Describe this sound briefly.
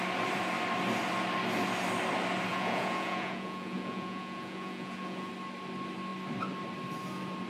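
Running noise inside a JR 103 series electric train car (KuMoHa 103-1512): rail and motor noise over a steady hum.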